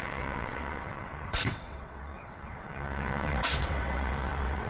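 Homemade twin-shot tactical crossbow with two 110-pound bows firing two shots about two seconds apart from a single cocking: two sharp snaps, the first with a quick second crack right after it.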